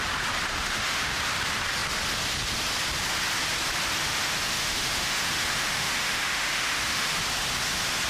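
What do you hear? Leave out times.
1999 Yamaha YZF-R6's 600 cc inline-four accelerating hard.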